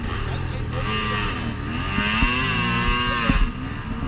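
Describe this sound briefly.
Enduro motorcycle engines revving up and dropping back again and again as the bikes fight for grip in deep mud, a bike stuck with its rear wheel spinning while it is pushed free.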